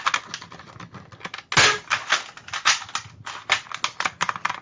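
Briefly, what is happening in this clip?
Spring-powered Nerf Longshot blaster with a Jet Blaster Omni Kit and 10 kg spring firing foam darts through a chronograph.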